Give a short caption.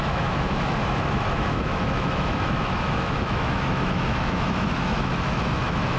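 2023 Ducati Streetfighter V2's 955 cc L-twin engine running at a steady cruising speed while riding, over a steady rush of wind and road noise.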